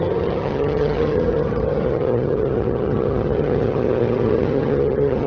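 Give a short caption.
Stock car's engine running hard under race load, heard from a camera on the car's hood.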